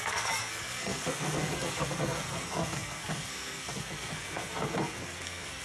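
Sauce sizzling and simmering in a nonstick frying pan while a wooden spatula stirs and scrapes against the pan in a run of short strokes, with one sharper knock about four and a half seconds in.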